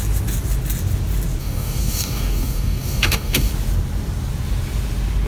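Steady low hum inside a car cabin, with two light clicks close together about three seconds in as a hand works the overhead console controls.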